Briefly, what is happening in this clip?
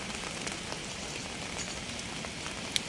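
Steady rain falling on a surface, with many sharp individual drop hits ticking through an even hiss.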